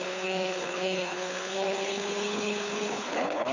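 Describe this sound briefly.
Small two-stroke Stihl MS 150 chainsaw cutting shapes into a wooden board, revving up and dropping back again and again as it takes each cut.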